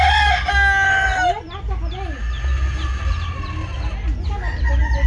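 A rooster crowing once, loudly, for nearly two seconds, the call held steady and then falling at its end. Short high chirps repeat throughout over a low steady hum.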